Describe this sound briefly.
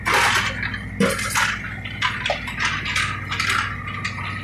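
Excavator demolishing a wood-frame house: debris crashing and clattering in a string of sharp knocks, over the steady low hum of the excavator's diesel engine.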